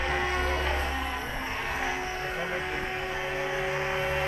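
Align T-Rex 550 electric radio-controlled helicopter in flight, its motor and rotor giving a steady whine that shifts slightly in pitch, over a low rumble of wind on the microphone.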